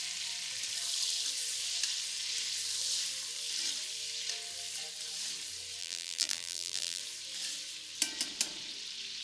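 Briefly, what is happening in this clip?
Chicken hearts sizzling in bubbling butter in an enameled pot.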